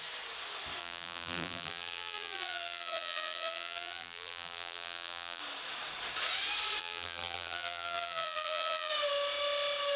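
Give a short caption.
Corded electric drill with an 8 mm bit boring holes into a concrete wall: five long spells of loud drilling, the motor's whine sagging and recovering in pitch as the bit bites, with quieter running between.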